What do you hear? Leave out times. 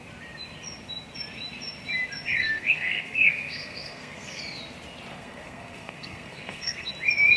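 Songbirds singing.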